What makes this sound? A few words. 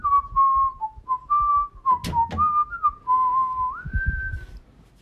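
whistling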